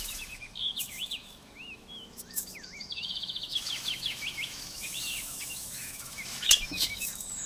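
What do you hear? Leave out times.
Birds chirping, with many short rising and falling calls and a fast trill.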